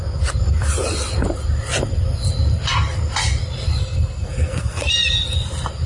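A macaque gives a short, high squeaky call about five seconds in, with a fainter call a couple of seconds earlier, over a steady low rumble and scattered light clicks and rustles.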